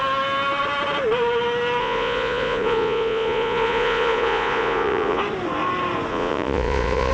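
Kawasaki ZX-25R's bored-up 300cc inline-four through an open Toce race exhaust, screaming at high revs inside a road tunnel: two quick upshifts about one and two and a half seconds in, the pitch dipping at each, then the revs falling steadily as the throttle closes. Near the end the sound changes abruptly to the engine revving up again with a deep rumble.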